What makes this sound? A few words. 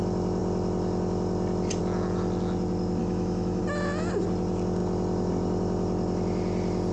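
hum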